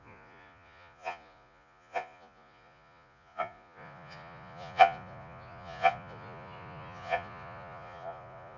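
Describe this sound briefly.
A knife dicing an onion on a wooden cutting board: about a dozen separate knocks of the blade on the board, irregularly spaced.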